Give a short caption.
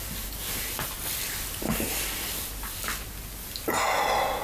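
A man breathing hard through his mouth after a superhot pepper chip.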